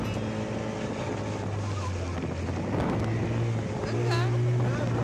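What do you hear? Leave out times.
Motorboat engine running steadily under wind and water noise.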